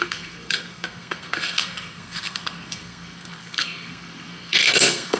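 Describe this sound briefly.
Scattered metallic clinks and knocks as a motorcycle's front brake caliper is handled and slid back over the brake disc, several sharper clacks among lighter taps, over a low steady hum.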